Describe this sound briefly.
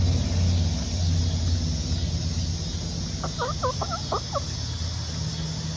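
Chickens clucking softly now and then as they peck.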